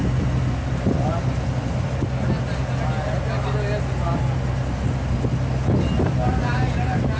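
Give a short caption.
Inside a moving diesel bus: the engine's steady low drone and road noise fill the cabin.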